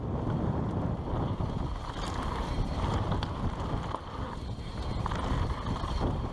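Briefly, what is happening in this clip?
Continuous wind buffeting on the microphone of a mountain bike's first-person camera while riding fast down a dirt singletrack, mixed with the bike's tyres and frame rattling over the trail.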